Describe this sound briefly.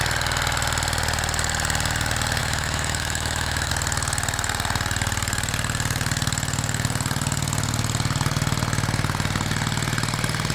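Engine of a wooden river boat running steadily as the boat motors off from the landing, its pitch shifting slightly now and then.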